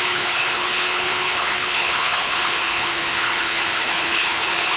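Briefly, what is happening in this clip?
Table saw running steadily while ripping strips of wood. Its hum wavers slightly in pitch as the wood is fed through the blade.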